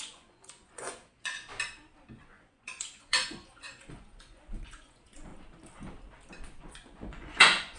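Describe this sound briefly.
Close-up eating sounds: a metal fork and clam shells clinking and scraping on a ceramic plate, with noodles being slurped and chewed and many small wet clicks throughout.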